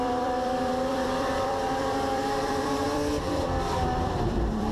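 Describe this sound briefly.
Chevrolet race car engine heard from inside the cockpit under hard acceleration. The engine note climbs steadily and drops back several times.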